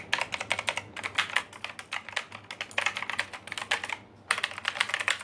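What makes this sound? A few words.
keyboard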